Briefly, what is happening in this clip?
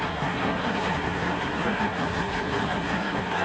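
Etec 888 high-reach demolition excavator running under load, its engine and hydraulics working the boom, with a steady whine over the engine note.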